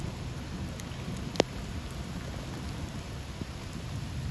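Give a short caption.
Heavy rain falling.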